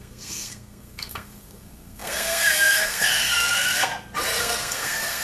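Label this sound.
electric motor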